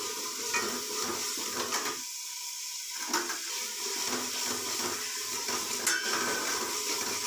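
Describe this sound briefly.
A metal spoon scraping and clinking against a metal pot as onion, garlic and spices fry in oil, under a steady sizzle.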